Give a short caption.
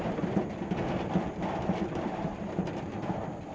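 Metal gas grill rattling and clattering as it is pushed across concrete.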